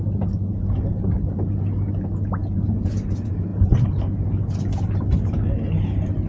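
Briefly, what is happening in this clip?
A steady low mechanical hum aboard a small fishing boat, with scattered light clicks and taps from fishing gear being handled.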